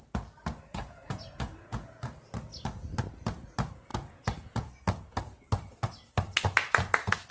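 Two basketballs dribbled together on concrete pavement: a quick, even run of bounces, about four or five a second, getting louder near the end.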